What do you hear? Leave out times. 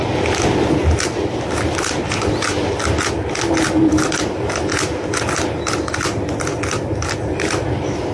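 A 3x3 Rubik's cube is being turned by hand.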